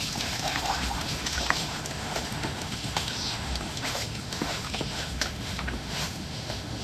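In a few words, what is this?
water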